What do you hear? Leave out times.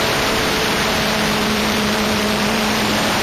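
O.S. Max .25 LA two-stroke glow (nitro) model engine running steadily at high speed in flight, heard through an onboard camera microphone with heavy wind rush over the airframe.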